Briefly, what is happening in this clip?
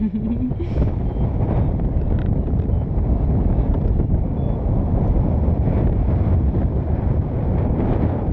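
Wind rushing over an action camera's microphone in paragliding flight, a loud steady buffeting. Runs of faint short high beeps, stepping in pitch, come through it at intervals, the sound of a flight variometer signalling lift.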